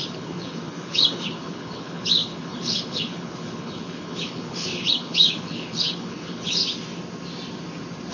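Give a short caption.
Small birds chirping outdoors.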